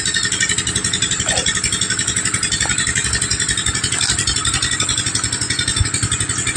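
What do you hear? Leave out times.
A small engine running steadily and faintly.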